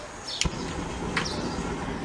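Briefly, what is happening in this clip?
Handheld gas torch on a hose blowing its flame into kindling wood to light a grill fire: a steady low rushing noise.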